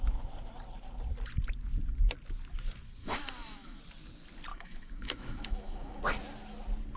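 A cast with a baitcasting rod and reel about three seconds in: a sharp swish and the reel spool whirring, falling in pitch as it slows. Then come a few clicks and handling knocks, and the reel being wound in. All of this is over a steady low rumble of wind on the microphone.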